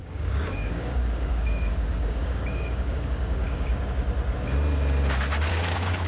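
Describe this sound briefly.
Rally-prepared Toyota GR Yaris with its turbocharged 1.6-litre three-cylinder held at high revs on a stage start line.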